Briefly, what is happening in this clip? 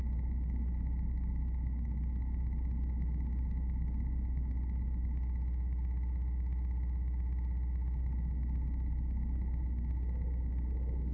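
Loud industrial noise drone: a heavy, steady low rumble under hiss, with thin steady whining tones riding on top.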